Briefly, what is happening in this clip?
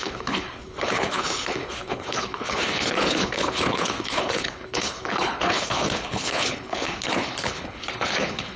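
Brown paper gift bag crinkling, rustling and tearing in irregular bursts as a small Morkie dog bites and tugs at it.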